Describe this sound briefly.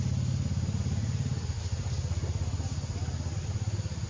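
A small engine running steadily nearby.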